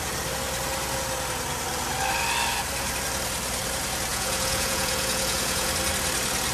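Mercedes-Benz 300E straight-six idling with a thin, steady whine over it. The whine comes from a failing water pump and shows only at cold start.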